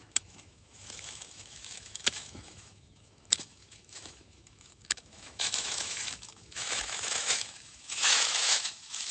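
Four sharp clicks a second or two apart, then bursts of crinkling, rustling noise that grow louder through the second half.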